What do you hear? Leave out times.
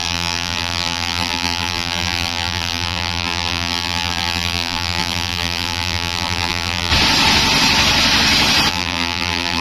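A sawmill's vertical band saw running and cutting through a log as the wood is fed past the blade, a steady mechanical drone throughout.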